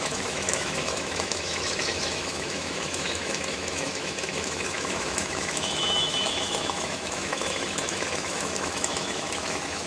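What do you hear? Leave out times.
Poa fish curry simmering in a pot: a steady bubbling of the gravy, with many small pops.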